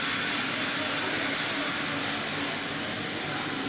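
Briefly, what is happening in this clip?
SF3040Q-4S CNC machine running: a steady mechanical whir and hiss from the spindle and the axis drives as the axes jog, with faint shifting whines.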